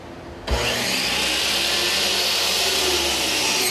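A loud, steady machine whirring noise that starts suddenly less than a second in and holds on.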